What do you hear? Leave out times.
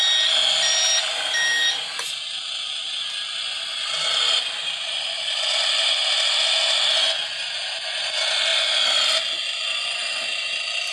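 The sound module of a Carson RC Linde H40D forklift model, heard through its small speaker.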